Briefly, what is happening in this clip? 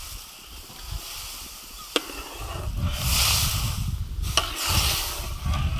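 Rice pouring into water in a large metal wok.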